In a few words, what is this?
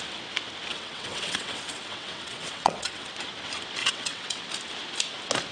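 concrete rubble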